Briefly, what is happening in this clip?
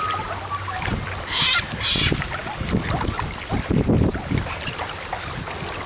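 Sulphur-crested cockatoos screeching.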